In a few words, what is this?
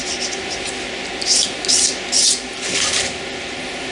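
razor blade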